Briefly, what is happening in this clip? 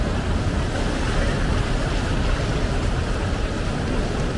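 Small ocean waves breaking and washing up a sandy beach.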